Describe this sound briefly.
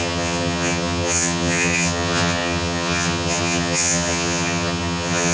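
Small metallic clicks and light scrapes from a steel dental instrument being handled and turned in the fingers, coming in scattered short clusters over a low, steady room hum.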